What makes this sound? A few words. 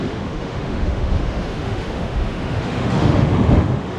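surf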